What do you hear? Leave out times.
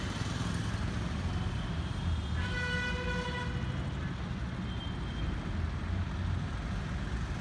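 Road traffic passing, a steady low rumble of engines and tyres, with vehicle horns honking now and then.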